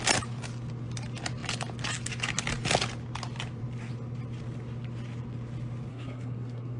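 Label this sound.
card pack wrapper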